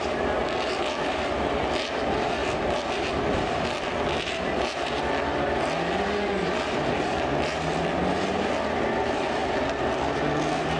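Steady drone of distant engines, their pitch rising and shifting slowly in the second half, over an outdoor wash of noise.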